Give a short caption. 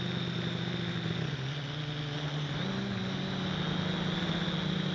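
FPV quadcopter's electric motors and propellers buzzing in flight, the pitch stepping up and down with throttle changes, over a steady high whine.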